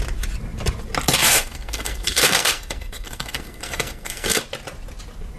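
A shiny Panini sticker packet being torn open and its wrapper crinkled, in short tearing bursts about a second and a half and two seconds in, and a smaller one near the end.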